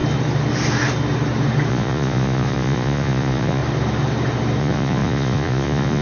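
Steady low hum and hiss of running aquarium equipment, with a short hiss about half a second in.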